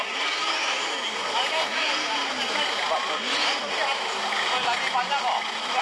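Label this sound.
car engine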